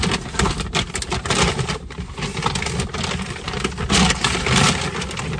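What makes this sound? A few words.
shopping bag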